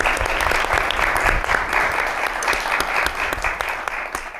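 Audience applauding, a dense patter of many people's hand claps that fades out near the end.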